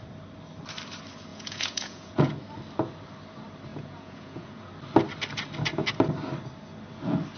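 Wire whisk stirring cocoa powder into thick cake batter in a bowl: irregular scraping and sharp clinks of the wire against the bowl's side. A faint steady hum runs beneath.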